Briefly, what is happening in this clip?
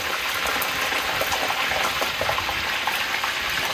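Seasoned red snapper pieces frying in a large pot of hot oil.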